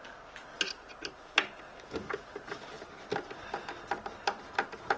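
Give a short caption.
Hand screwdriver working screws out of the sheet-metal mounting of a lathe's control unit: scattered small metallic clicks and scrapes.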